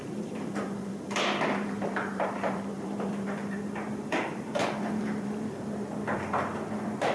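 Building interior ambience: a steady low hum under irregular knocks and clattering. The loudest knock is about a second in, and a cluster of knocks comes near the end. The hum drops slightly in pitch early on and rises back later.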